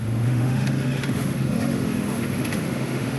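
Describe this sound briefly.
Engines of road traffic running close by: a steady low rumble.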